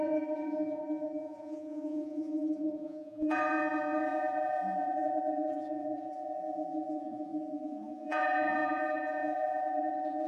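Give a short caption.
New bronze church bell.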